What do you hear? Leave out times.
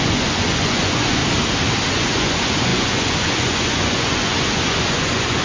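Steady, loud rush of a rain-swollen waterfall, white water churning down low cascades and around boulders.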